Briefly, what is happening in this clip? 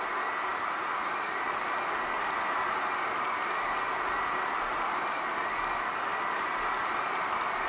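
Crowd applause: a steady wash of many hands clapping that holds at an even level throughout.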